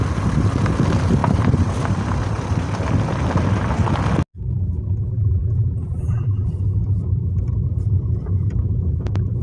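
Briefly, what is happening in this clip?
Car driving along an unpaved road, a steady low rumble of engine and tyres.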